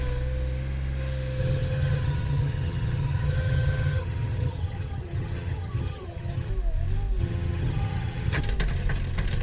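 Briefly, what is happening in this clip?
Mustang compact wheel loader's diesel engine and hydraulics running under load as the bucket lifts and pushes into grass, with a whining tone that wavers and dips several times.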